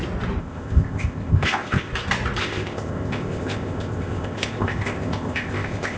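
Dogs and a puppy scuffling in play on a hard wooden floor: irregular clicking and scrabbling of claws and paws, with a cluster of louder knocks about one and a half seconds in, over a steady low hum.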